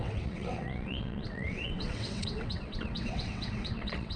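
A songbird singing: two rising whistles, then a quick run of repeated high notes, about five a second, over a low steady background rush. There are a couple of sharp clicks, the louder one about two and a half seconds in.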